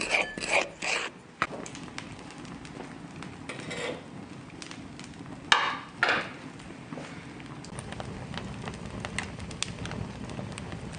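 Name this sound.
spoon stirring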